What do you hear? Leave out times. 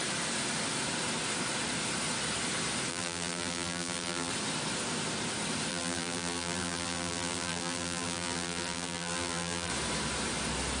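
Sawmill band saw running steadily.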